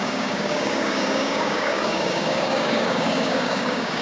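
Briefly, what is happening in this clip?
Helicopter flying past, its rotor and engine giving a steady noise with no break.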